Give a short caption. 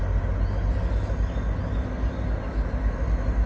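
Three diesel locomotives hauling a freight train, their engines rumbling low and steadily, growing gradually louder as the train approaches.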